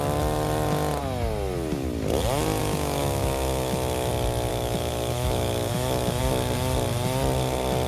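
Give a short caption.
Stihl chainsaw running at high revs while cutting through a log on a freshly sharpened chain, with the saw's own weight doing the feeding.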